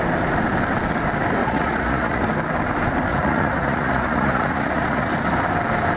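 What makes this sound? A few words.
dragster engine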